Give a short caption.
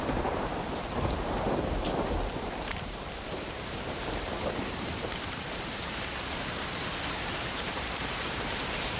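Heavy rain pouring steadily.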